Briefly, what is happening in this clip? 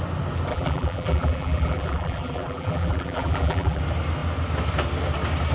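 SANY SY335C excavators' diesel engines running steadily, with a few short bursts of rapid hammering from a hydraulic breaker (jackhammer) pounding asphalt blocks.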